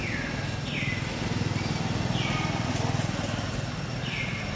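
Infant long-tailed macaque crying: four thin, high calls, each falling in pitch, repeated every one to two seconds, over a low steady rumble.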